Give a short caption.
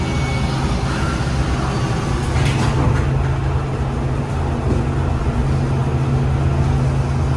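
TK Oildraulic hydraulic elevator car travelling, with a steady low hum throughout.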